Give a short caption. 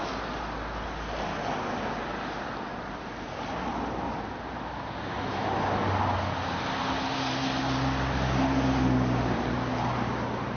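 Steam locomotive working a train of coaches up a grade.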